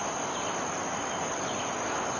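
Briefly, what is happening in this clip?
A steady high-pitched insect drone runs throughout.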